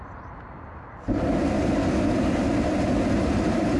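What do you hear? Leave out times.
Hot-air balloon propane burner fired in a ground test.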